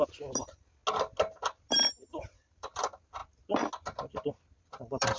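A metal hand tool clinking against the bolts of a petrol generator's steel frame as they are retightened, with one sharp metallic clink about two seconds in.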